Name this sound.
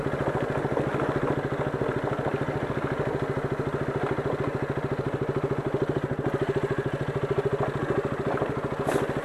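motorcycle engine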